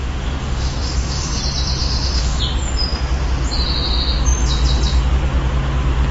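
A small songbird singing faintly: a string of high-pitched, rapidly repeated notes and short trills, starting about half a second in and stopping about four and a half seconds in. A steady low hum and hiss lies underneath.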